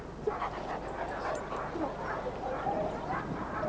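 A German Shepherd's faint, scattered sounds as it runs across grass.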